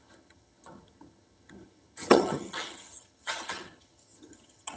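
Light metal clicks and clanks of channel-lock pliers being handled and fitted onto a brass oxygen regulator held in a vise: two louder clicks about a second apart, with fainter ticks around them.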